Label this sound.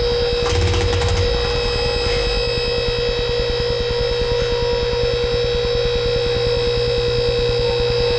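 hydraulic pump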